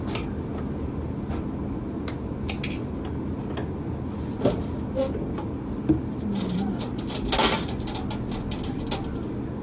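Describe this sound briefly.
Sporadic light clicks and clinks.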